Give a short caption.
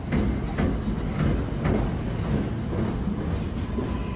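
NYC Subway R143 cars of a J train rolling past along an elevated station, with a steady rumble and rapid clicking of wheels over rail joints. A high wheel squeal comes and goes several times as the train takes the curve.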